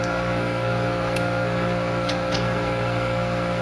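Steady electrical hum, with a few faint light clicks as the throttle linkage and cable fittings on the throttle body are handled.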